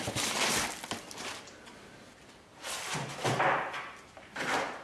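Loose papers rustling as they are gathered up, then a ring binder being handled, with a couple of soft knocks about three and four and a half seconds in.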